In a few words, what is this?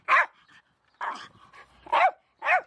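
dog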